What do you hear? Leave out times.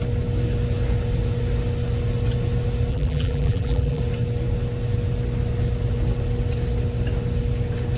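A steady low hum over a soft hiss of room noise, with a few faint, scattered clicks of chopsticks against a ceramic plate.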